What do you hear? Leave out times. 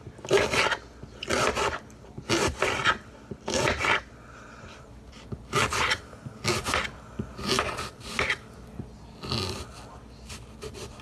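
Kitchen knife cutting through a crisp apple held in the hand.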